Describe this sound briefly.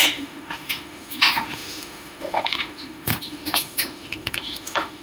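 Handling noise: scattered clicks, taps and light knocks of equipment being fiddled with.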